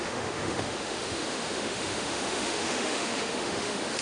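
Waves breaking and washing on a shallow sandy surf beach in a strong wind, a steady rush of surf. One short sharp click sounds near the end.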